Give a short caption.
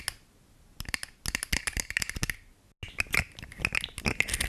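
Close-miked ASMR fingernail tapping and scratching: long nails clicking and scraping on skin and on each other in a dense, irregular run of quick taps.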